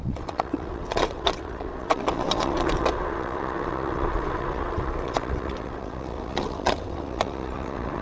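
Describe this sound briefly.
Kaabo Wolf Warrior electric scooter riding on its dual hub motors under a Flipsky FT85BD controller.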